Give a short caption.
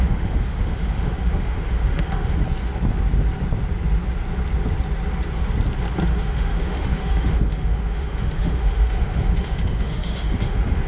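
Steady wind rumble on the microphone of a camera mounted on a road bike riding in a racing pack at about 20 mph, mixed with tyre and road noise.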